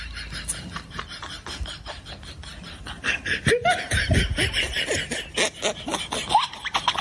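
Laughter with many clicky mouth sounds, loudest in the middle stretch, from about three seconds in.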